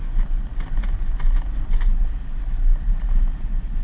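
Dirt bike being ridden over a gravel lane, heard from a camera mounted on the bike: a steady engine note under heavy wind rumble on the microphone, with faint knocks every half second or so.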